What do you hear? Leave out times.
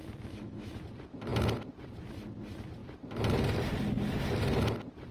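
Film storm ambience: wind gusting and thunder rumbling, rising in three long swells.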